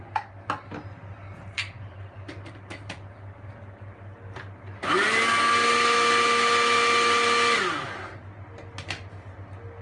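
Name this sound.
blender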